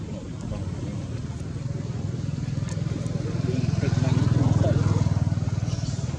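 A motor vehicle engine passing by. Its low running sound swells to its loudest about four and a half seconds in, then fades away.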